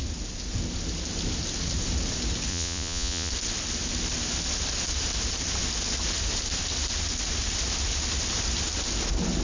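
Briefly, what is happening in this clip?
Thunderstorm: steady rain hissing throughout.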